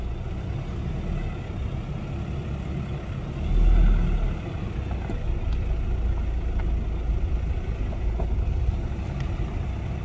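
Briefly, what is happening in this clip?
Pickup camper's engine idling steadily.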